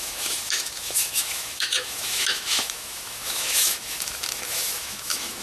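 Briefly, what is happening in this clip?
Screwdrivers prying a worn, cracked rubber bump stop out of its metal holder on a 2002 Chevrolet Silverado's front suspension: irregular sharp metal clicks and clinks of the blades against the bracket.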